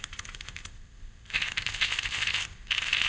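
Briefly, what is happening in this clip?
Typing on a Typface Univers tadpole-mounted 70% custom mechanical keyboard with stock factory-lubed Cherry MX2A Brown tactile switches in an aluminum plate and GMK Striker keycaps: fast, continuous keystrokes with a gentle, high-pitched sound.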